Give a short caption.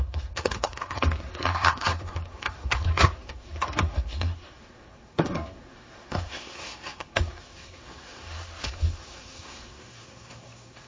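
Small gel polish bottles clicking and clinking as they are picked up and set back down on shelves, many light taps in quick succession over a faint steady hum.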